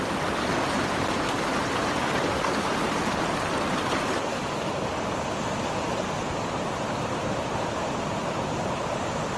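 Mountain stream rushing over rocks: a steady, even hiss of running water, thinning a little in its upper range about four seconds in.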